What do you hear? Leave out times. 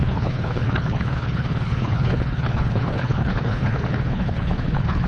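2006 Honda Shadow Sabre's 1100 cc V-twin engine running steadily at cruising speed, heard from the rider's seat.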